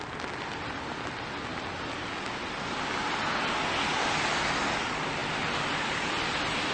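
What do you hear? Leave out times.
Steady hiss of rain and wet city traffic.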